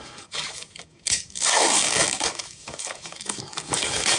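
Clear plastic shrink wrap being torn and peeled off a Blu-ray steelbook case: a sharp snap about a second in, then crinkling and crackling plastic, with more crackles near the end.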